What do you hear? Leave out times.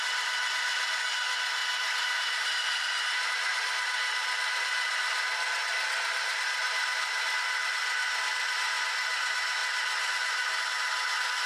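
Mastercraft 9-inch benchtop bandsaw running steadily while its blade cuts a very thin slice off a wooden block fed slowly along the fence. A steady motor and blade whine of several even tones sits over the hiss of the cut.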